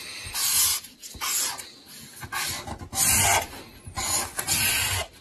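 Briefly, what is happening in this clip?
Felt-tip permanent marker drawn across a sheet of paper: about ten separate strokes, each a brief rubbing sound, as straight lines are drawn one after another.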